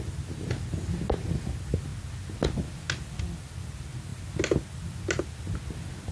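Irregular clicks of a computer pointing device's buttons while browsing, about half a dozen sharp single clicks and a quick double click about four and a half seconds in, over a faint low hum. The loudest click comes about a second in.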